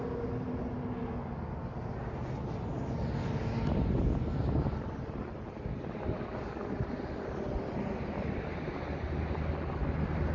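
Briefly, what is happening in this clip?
Semi tractor-trailers passing on a highway: a steady rush of tyre and road noise with the low, even hum of diesel engines.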